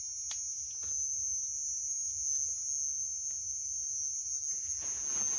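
Crickets chirping in a constant high-pitched trill. About four and a half seconds in, a rustling of green corn husks being stripped from the cob joins it.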